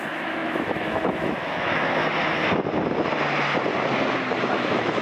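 Airbus A400M's four Europrop TP400 turboprop engines and propellers at display power as the transport passes low overhead: a loud, steady propeller drone that grows a little louder as it comes overhead.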